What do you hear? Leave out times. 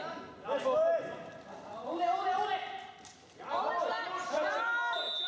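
Men's voices shouting from the side of a wrestling mat, echoing in a large sports hall, with short pauses.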